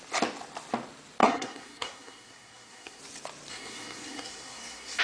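Cardboard and molded-tray packaging being handled by hand: a few light knocks and clicks spaced about half a second apart in the first two seconds, then a short rustle near the end.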